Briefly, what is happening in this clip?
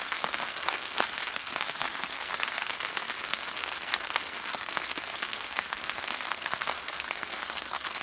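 Steady rain pattering on a tarp awning overhead: an even, dense crackle of drops that runs on without a break.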